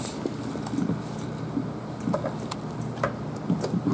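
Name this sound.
kitten paws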